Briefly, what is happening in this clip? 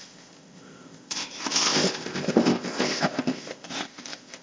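Cardboard box packaging and plastic wrap being handled: rustling, scraping and crinkling in a few short bursts with quieter gaps between.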